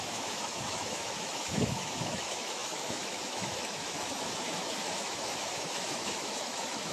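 Shallow stream water rushing and splashing steadily around people wading through it, with a dull thump about one and a half seconds in.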